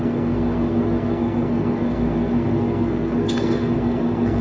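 Steady mechanical hum of an appliance running in the room, holding several constant tones. One soft click about three and a half seconds in.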